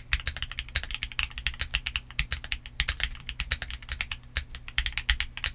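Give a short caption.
Continuous fast typing on a TKC Portico68 Black Label mechanical keyboard with MMD Princess linear switches and Domikey Snaake Chaser double-shot ABS Cherry-profile keycaps: a steady stream of keystrokes in quick succession.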